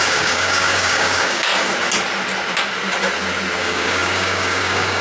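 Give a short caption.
Model diesel locomotive running slowly on the track: a steady motor whir and hum with a few sharp clicks from the wheels on the rails.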